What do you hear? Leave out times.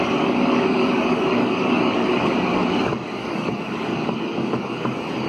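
Running noise heard from inside a CAF NS-07 rubber-tyred metro train moving at speed through a tunnel.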